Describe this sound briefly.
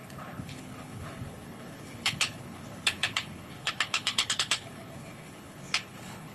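Wooden mallet striking the handle of a steel carving chisel as it cuts into a bonsai trunk: sharp taps in short groups of a few strikes, with pauses between.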